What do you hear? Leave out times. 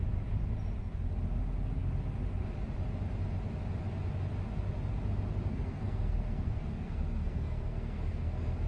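Volvo B9TL double-decker bus heard from inside the passenger cabin while on the move: the steady low drone of its 9.4-litre six-cylinder diesel and ZF EcoLife six-speed automatic gearbox, with road and tyre noise.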